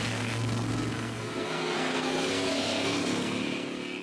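A motor vehicle driving fast, with engine hum and loud rushing road noise. The engine note climbs and grows louder in the second half.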